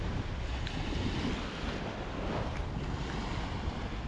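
Small surf waves washing up on a sandy beach, mixed with wind buffeting the microphone in a steady low rumble.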